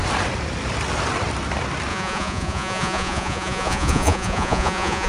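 Strong storm wind blowing in gusts and buffeting the microphone with a low rumble.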